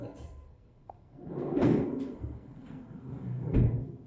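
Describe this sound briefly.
Doors and a drawer of a built-in dressing cupboard being worked by hand.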